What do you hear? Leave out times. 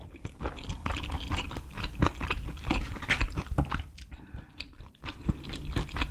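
Close-miked eating sounds from drinking leftover cup-ramyeon broth straight from the bowl.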